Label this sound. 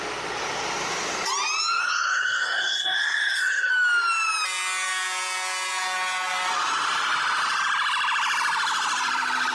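fire engine siren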